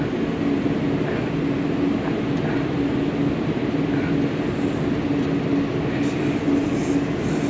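Steady mechanical background hum with a constant low-pitched tone running under it.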